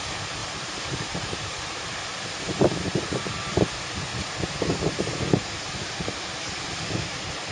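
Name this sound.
wind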